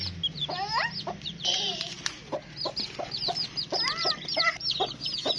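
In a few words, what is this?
chicken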